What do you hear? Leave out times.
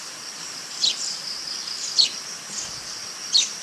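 Garden insects keep up a steady high-pitched trill.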